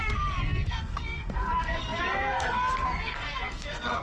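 Several high-pitched voices calling out and chattering over one another, over a steady low rumble.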